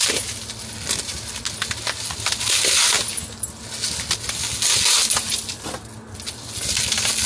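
A package being opened by hand: wrapping rustles and tears in four short bursts, with small crinkles and clicks between them.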